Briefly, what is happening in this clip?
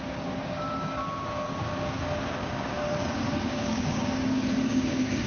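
Frecciarossa ETR 500 high-speed electric train passing close by, the rumble of its wheels on the rails growing louder as the cars go past, with a steady low hum.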